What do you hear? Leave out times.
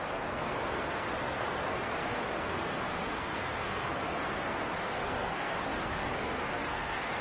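Steady loud rush of wind over the microphone from a moving car, mixed with road noise.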